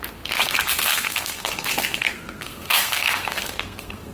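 Glossy plastic snack wrapper of an individually wrapped apple jam cookie crinkling in several short bursts as it is handled and pulled open by hand.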